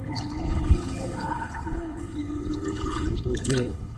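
Shallow water sloshing around a wader's legs as a fishing net is paid out by hand, with a low wavering hum throughout.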